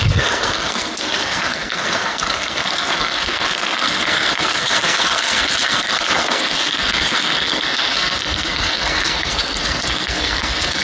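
Bicycle tyres rolling over a gravel trail covered in dry fallen leaves: a steady crunching hiss with many small crackles and clicks throughout.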